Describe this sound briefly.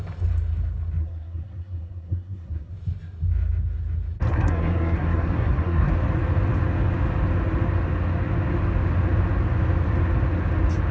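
A film soundtrack's low rumble fading out.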